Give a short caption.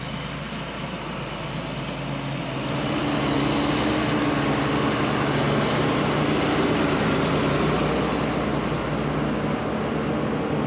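Diesel engine of a cotton harvesting machine running under hydraulic load as its basket lifts and tips a load of cotton into a module builder.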